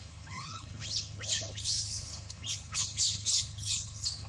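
Baby macaque giving shrill distress squeals, about a dozen quick rising cries in a row, loudest in the middle.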